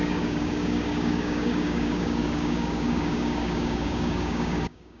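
Steady machine hum, like a running fan or motor, with a low droning pitch over a rushing noise. It cuts off abruptly near the end, leaving quiet room tone.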